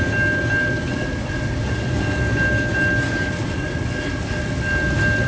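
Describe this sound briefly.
Container wagons of a TasRail freight train rolling past at close range: a steady heavy rumble with faint clicks from the wheels on the rails.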